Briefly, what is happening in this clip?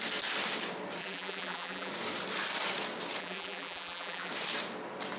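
Crumpled aluminium foil crinkling and rustling in irregular bursts as hands peel and pull it apart off a whole foil-wrapped grilled sea bass.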